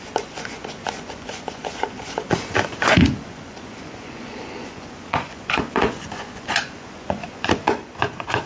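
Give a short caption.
Irregular clicks, taps and knocks of small hard objects being handled and set down, with a few louder sharp clicks and quieter pauses between.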